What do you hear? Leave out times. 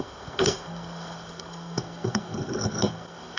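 Scattered small metallic clicks and knocks of parts being handled as a grinding wheel is fitted onto a hand grinder's shaft, two of them sharp and much louder than the rest.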